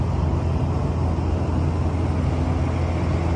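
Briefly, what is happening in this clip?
Cessna 188 agricultural plane's piston engine and propeller droning steadily at cruise power, heard from inside the cockpit in flight.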